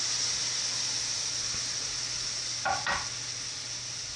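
Batter-soaked bread and freshly poured vegan batter sizzling in a hot nonstick frying pan greased with vegan butter spread, a steady hiss that slowly fades. About three seconds in, two brief clinks.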